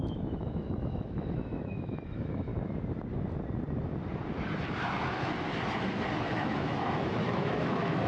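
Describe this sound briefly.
F-16 Fighting Falcon jet engines as the fighters fly low over the runway and land: a steady jet roar with a high turbine whine that falls in pitch as each aircraft passes.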